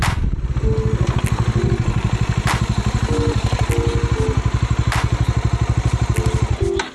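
Motorcycle engine running with an even, rapid pulse, then cut off abruptly about six and a half seconds in, with a few sharp clicks over it.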